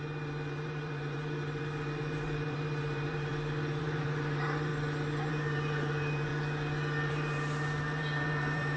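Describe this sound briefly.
Steady electrical hum from a Cirrus SR20's powered-up avionics and electrical system.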